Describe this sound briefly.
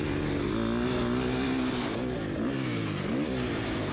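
KTM 250 SX-F motocross bike's single-cylinder four-stroke engine at race pace, its pitch climbing and dropping over and over as the throttle is opened and shut and the gears are shifted.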